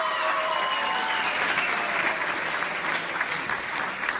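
Audience clapping, with long high-pitched cheers that fade out about a second in.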